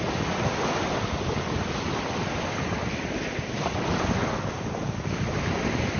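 Wind buffeting the microphone over waves washing on the shore, a steady rushing noise with a thin high whine behind it.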